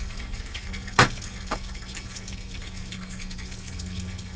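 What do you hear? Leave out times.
Kitchen handling sounds over a steady low hum: knocks of containers and utensils, liquid being poured, and raw chicken pieces being mixed in marinade by gloved hand.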